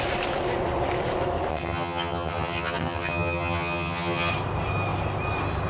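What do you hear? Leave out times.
A folding cot tent being opened out by hand: fabric rustling.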